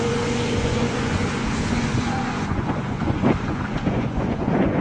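Engines of a dump truck and a motorhome running hard as they race across a field, heard from a distance as a steady drone that drops away a little over halfway through. Wind rushes over the microphone, with a brief thump later on.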